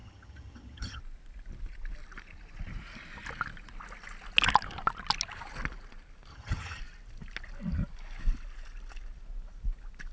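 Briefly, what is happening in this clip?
Seawater sloshing and splashing against a waterproof camera at the surface, with irregular splashes.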